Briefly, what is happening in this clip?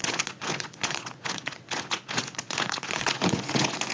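A deflated gold foil balloon crinkled and crumpled between the fingers: a dense, irregular crackling that never stops.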